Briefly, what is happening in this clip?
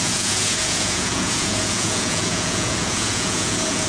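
Pet food production line machinery running: a steady, loud mechanical hiss and rumble with a constant hum.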